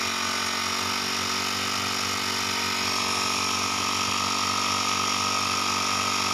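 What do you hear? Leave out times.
Small four-stroke engine of a portable power sprayer running steadily at a constant speed, driving the spray pump.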